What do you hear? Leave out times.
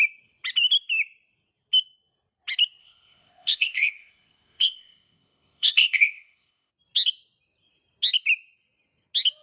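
Sooty-headed bulbul (kutilang) calling.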